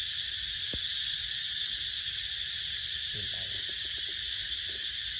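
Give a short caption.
Steady, unbroken high-pitched insect chorus.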